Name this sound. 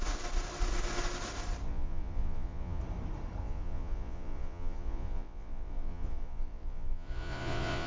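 grain, truck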